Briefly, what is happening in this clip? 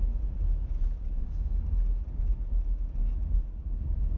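Car driving, heard from inside the cabin.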